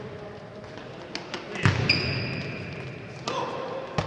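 A futsal ball being kicked and bouncing on a sports hall floor: a few sharp thuds, the loudest about two seconds in, followed by a short high-pitched squeak.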